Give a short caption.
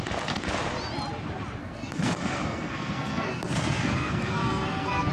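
Aerial fireworks bursting.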